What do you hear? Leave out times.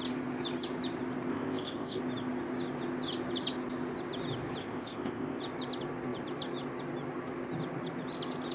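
Newly hatched chicks peeping.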